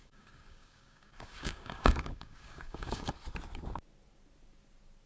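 Stiff clear plastic clamshell packaging being handled: crinkling and clicking, with one sharp snap about two seconds in, stopping suddenly about four seconds in.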